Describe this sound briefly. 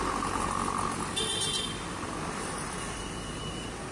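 Slow traffic passing on a hill road: engines of a medium tour bus, cars and a motorcycle.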